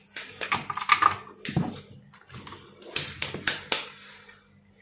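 Two short runs of rapid light clicks and taps from hands handling an opened car stereo head unit and its wiring on a workbench.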